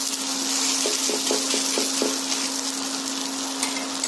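Bread slices frying in a lightly oiled nonstick pan: a steady soft sizzle, over the steady low hum of the induction cooktop.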